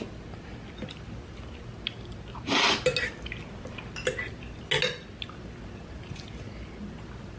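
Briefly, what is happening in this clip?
Close-up eating sounds of spaghetti: chewing and wet mouth noises as noodles are sucked in, heard as scattered short sounds.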